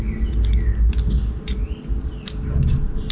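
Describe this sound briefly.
Irregular light metallic clicks and brief scrapes of a small open-end wrench working on the breaker points of an Indian Chief engine's Autolite distributor, as the points are bent into alignment.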